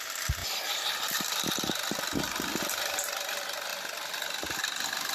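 Battery-powered toy train engines whirring as they push against each other on plastic track, with scattered clicks and knocks of plastic.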